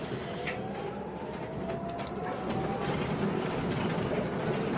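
Inside a moving city transit bus: steady engine and road noise, with a drivetrain whine that rises slowly in pitch over the first few seconds as the bus picks up speed. A thin high tone sounds through the first second.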